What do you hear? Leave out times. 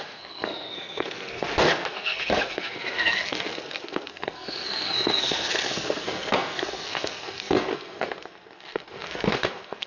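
Many fireworks and firecrackers going off at once, sharp bangs at irregular intervals.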